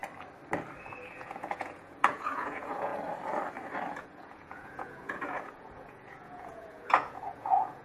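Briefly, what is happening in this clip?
Thick vegetable soup simmering in a pan on a gas stove, with irregular bubbling plops and a few sharp pops or clinks.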